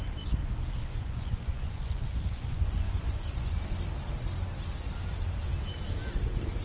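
Wind rumbling and buffeting on the microphone, with a few brief faint high chirps.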